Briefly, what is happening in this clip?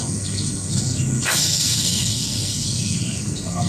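Outdoor ambience by an urban pond: a steady low rumble of distant city traffic under a steady high hiss.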